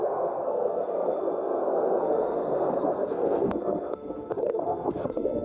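Rushing river rapids heard from a camera riding the current at water level, a muffled, gurgling rush of whitewater. In the second half come irregular splashes and knocks.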